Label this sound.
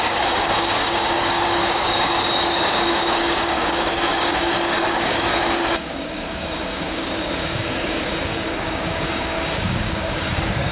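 jet engine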